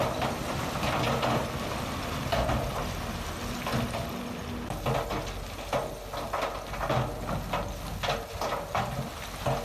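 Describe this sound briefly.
Loose stone clattering and grinding as heavy equipment moves it, with many sharp knocks of rock on rock over the low running of a diesel engine.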